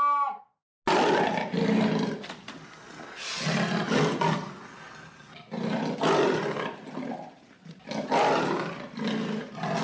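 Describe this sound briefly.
Leopard roaring.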